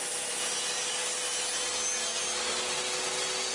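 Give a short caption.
A few light taps and knocks from handling and marking wood.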